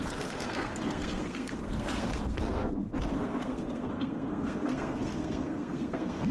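Steady rush of river water with wind buffeting the microphone, a few small clicks scattered through it, and a heavier low buffet about two and a half seconds in.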